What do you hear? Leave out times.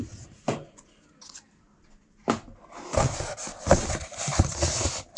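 Cardboard scraping and rubbing against cardboard as hands work a box out of a corrugated shipping carton.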